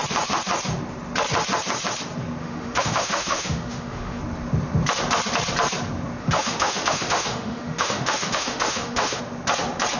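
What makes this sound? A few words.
nail gun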